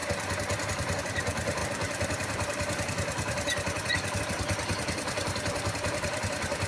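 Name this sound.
excavator engine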